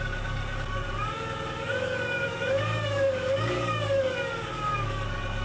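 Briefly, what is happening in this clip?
VW Golf Mk3 engine idling just after starting up, with a steady whine from the belt drive: belt noise later traced to a missing bolt on the alternator bracket.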